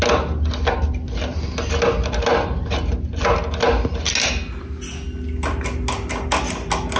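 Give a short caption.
Screwdriver turning out a mounting screw on a Honeywell zone valve power head: irregular metallic clicks and ticks of the tool on the screw and sheet-metal bracket.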